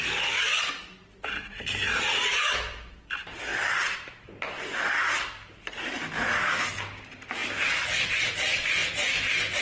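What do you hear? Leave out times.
Beech wood handle blank being hand-worked with an abrasive block in repeated back-and-forth scraping strokes.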